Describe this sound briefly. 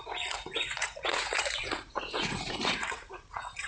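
Close-miked eating by hand: chewing, biting and the wet squish of fingers mashing idli and vada, heard as a dense string of short moist clicks and crunches.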